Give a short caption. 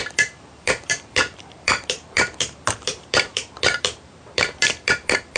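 Drumming by hand on a makeshift drum set.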